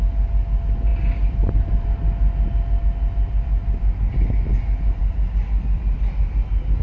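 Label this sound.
boat engine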